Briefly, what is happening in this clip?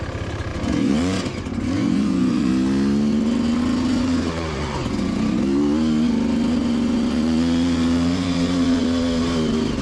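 Dirt bike engine revving up through the gears.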